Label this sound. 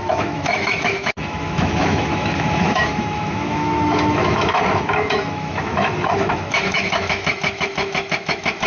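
hydraulic breaker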